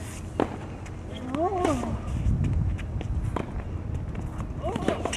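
Tennis rally on a hard court: sharp pops of racquets striking the ball and the ball bouncing, a few seconds apart, with short grunts or exclamations from the players between them.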